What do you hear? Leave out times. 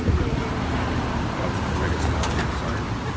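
Outdoor street ambience: steady traffic and wind noise.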